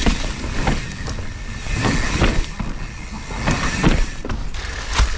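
Mountain bike being ridden down a wet, muddy trail: rolling tyre noise with irregular knocks and rattles from the bike as it goes over bumps.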